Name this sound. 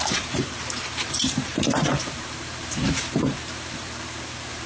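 dog paws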